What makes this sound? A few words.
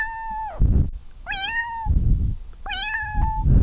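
kitten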